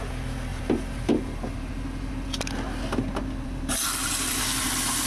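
Water poured into a freshly cleared BMW E46 convertible-top drain, starting suddenly about three and a half seconds in as a steady rushing and gurgling as it runs down the drain: the sign that the drain is now open. Before that there are only a low steady hum and a few light knocks and clicks.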